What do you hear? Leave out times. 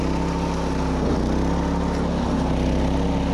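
A wing mower's engine running steadily while it cuts grass, its pitch wavering slightly as the load on the blades changes.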